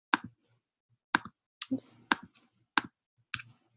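Computer mouse button clicks, about five sharp clicks spread across a few seconds, some in quick pairs, with a short spoken "oops" about halfway through.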